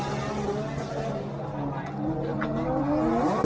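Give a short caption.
Drift car engines revving hard, their pitch rising and falling against each other over a steady low hum, as the cars slide through tyre smoke.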